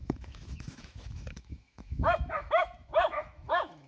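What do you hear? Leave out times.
A dog barking in short, high yaps.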